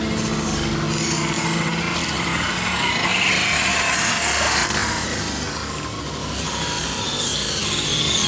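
Scale RC crawler trucks' electric motors and gears whining as they drive through a shallow muddy stream, with tyres splashing water. The sound swells about three to four seconds in as one truck passes close, dips, then builds again as a second one approaches.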